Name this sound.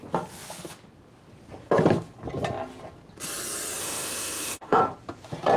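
cooking spray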